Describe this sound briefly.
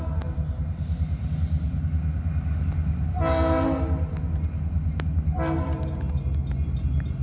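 Diesel freight locomotive rumbling steadily as it approaches.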